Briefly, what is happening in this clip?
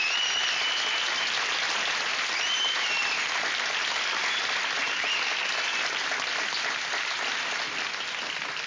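Banquet audience applauding steadily as a speaker is welcomed to the microphone.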